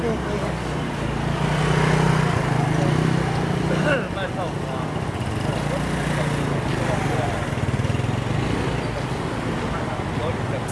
Changshou St., Sanchong Dist., New Taipei City - In the market
in the traditional market
Sony Hi-MD MZ-RH1 +Sony ECM-MS907